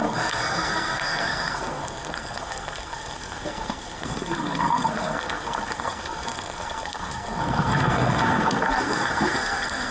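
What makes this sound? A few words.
scuba bubbles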